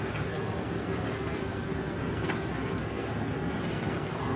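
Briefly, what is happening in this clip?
Sawmill's large circular head saw spinning freely with no log in the cut, with a steady hum over the mill machinery's running noise.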